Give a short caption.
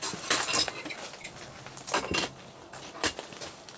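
Camping gear being handled and packed: a bamboo folding table and other wooden and metal pieces give repeated clicks, knocks and clinks.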